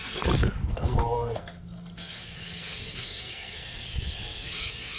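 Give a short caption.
Aerosol spray adhesive hissing steadily out of a can onto fibreglass insulation.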